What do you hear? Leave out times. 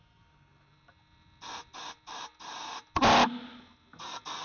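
Starting attempt on a small model pulsejet.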